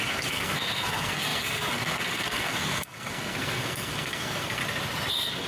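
Street traffic noise with a motor engine running steadily close by; the sound breaks off sharply about two and a half seconds in and picks up again.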